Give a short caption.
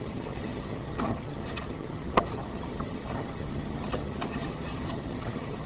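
Bicycle rattling and ticking as it rolls over pavement, picked up through a handlebar-mounted camera.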